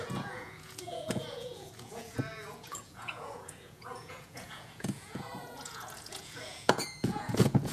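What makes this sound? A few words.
blender cup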